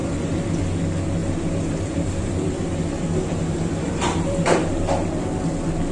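Three short knocks of a kitchen utensil, about four to four and a half seconds in, over a steady low hum.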